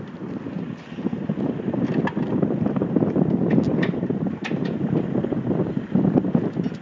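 Wind buffeting the microphone, gusting up and down and easing near the end. A few light clicks and knocks come through it as the aluminium horse trailer's tack door and rear step are handled.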